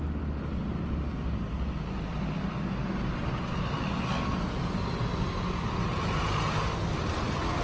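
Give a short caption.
John Deere 6830 tractor's diesel engine running loud and steady as the tractor drives past close by.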